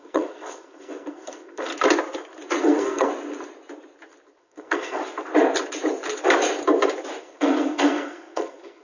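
Clear plastic bag crinkling and rustling in uneven bursts as a small plastic DVR box is handled and shifted on it, with light knocks and clicks.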